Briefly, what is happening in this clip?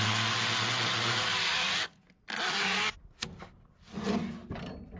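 Electric chainsaw spinning up and cutting into a pine log slab.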